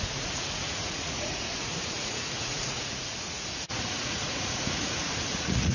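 Heavy thunderstorm downpour: a steady hiss of rain pouring onto grass and ground, briefly cut off about three and a half seconds in, with low rumbling gusts swelling near the end.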